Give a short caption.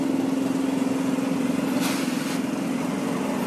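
Diesel locomotives in Direct Rail Services livery, a Class 37 leading several more coupled behind, approach and pass slowly.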